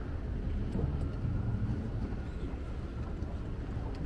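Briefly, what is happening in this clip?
Steady low rumble of a moving escalator and the large terminal hall around it.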